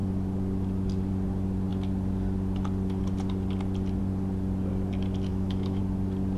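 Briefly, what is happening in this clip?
Computer keyboard typing in several short runs of keystrokes over a steady low hum.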